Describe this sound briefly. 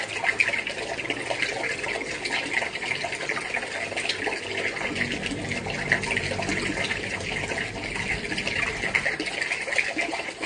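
Water running steadily into a small concrete fish pond, a continuous trickling and splashing.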